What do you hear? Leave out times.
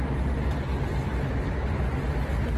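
Green chili peppers and cured pork sizzling steadily in a wok over a small fire stove as they are stir-fried, under a constant low rumble.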